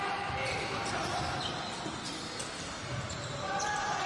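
Futsal ball being played on an indoor court: a few sharp knocks of the ball being kicked and striking the floor over the steady background noise of the crowd in the hall.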